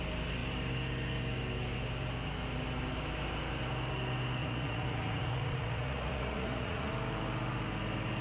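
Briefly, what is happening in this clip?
Small petrol engines running together: a handheld Stihl two-stroke tool, most likely a hedge trimmer, worked at the shrubs, over a mower engine running on the lawn.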